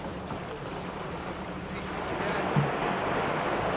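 Sea waves washing with wind on the microphone: a steady rushing noise that swells about two seconds in.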